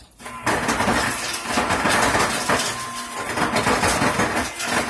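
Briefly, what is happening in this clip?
A metal knife scraping and chipping at frozen ice cream inside a plastic toy ice cream maker's drum.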